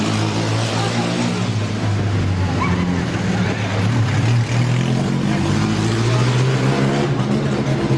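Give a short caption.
Vintage pre-war racing cars' engines running at low revs as the cars crawl past in slow traffic, a steady low engine note that drifts gently up and down in pitch. A crowd is chattering.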